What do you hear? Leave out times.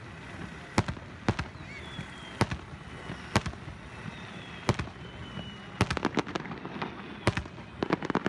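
Aerial firework shells bursting in rapid, irregular succession, sharp booms one after another.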